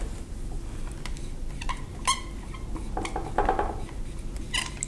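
Dry-erase marker writing on a whiteboard: faint squeaks and scratches in short strokes.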